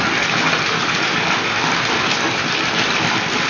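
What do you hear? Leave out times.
A motor running steadily, giving an even, unbroken drone, with a few faint brief knocks.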